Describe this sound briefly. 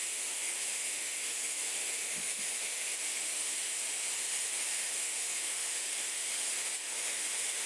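A group of Hexbug Bobble Bots, small vibration-motor toy robots, buzzing and rattling steadily as they skitter over a hard floor.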